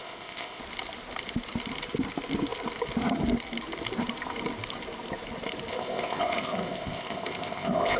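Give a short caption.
Muffled underwater water noise picked up by a submerged camera, with a faint steady hum and scattered short rushes of water.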